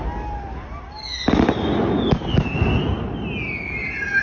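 Aerial fireworks going off: a quick cluster of sharp bangs about one and a half seconds in, then two more single bangs a moment apart. Whistles glide up and down through the second half.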